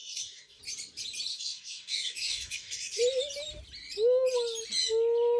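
Dense, continuous chirping chatter of aviary birds, with three longer, lower held calls in the second half that rise into a steady pitch and are the loudest sounds.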